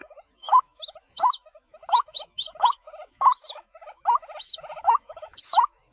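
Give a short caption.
White-breasted waterhen chicks calling for their mother.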